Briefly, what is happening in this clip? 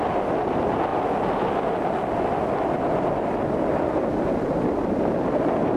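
Steady rushing wind noise on the microphone, even in level throughout.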